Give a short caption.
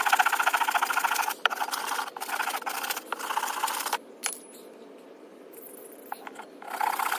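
Fine-toothed pull saw cutting through a hardwood table leg by hand: a run of rasping strokes.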